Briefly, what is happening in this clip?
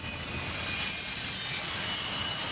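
Freight train rolling past with its wheels squealing high and wavering against the rails over a steady rumble of cars.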